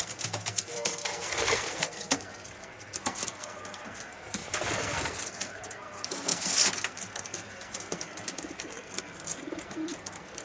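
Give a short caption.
Homing pigeons cooing in a loft.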